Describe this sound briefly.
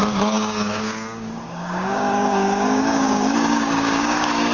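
Rally car engine revving hard through the gears on a snow stage.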